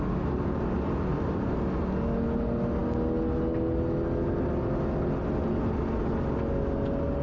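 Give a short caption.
Porsche 996 GT3 RS's naturally aspirated 3.6-litre flat-six heard from inside the cabin under hard acceleration, its note climbing and stepping down with each upshift.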